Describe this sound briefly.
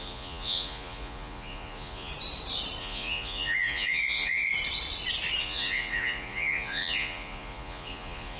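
Forest ambience.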